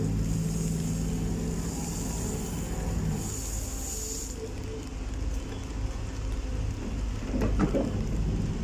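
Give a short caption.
Diesel engine of a Volvo wheeled excavator running steadily.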